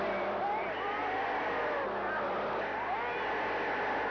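A motor vehicle's engine running steadily under a noisy rush as it is pushed, with women's voices crying out in short, straining calls over it.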